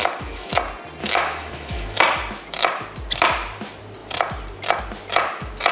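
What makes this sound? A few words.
knife chopping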